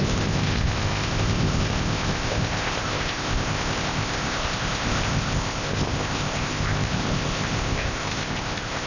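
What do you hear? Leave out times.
Steady rain falling in a forest, with scattered close drops ticking.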